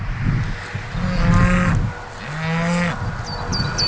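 Dairy cows mooing: two long, level-pitched moos, the second a little lower and shorter.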